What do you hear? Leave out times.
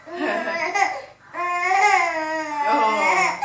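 Baby babbling: a run of high-pitched vocal sounds in several stretches.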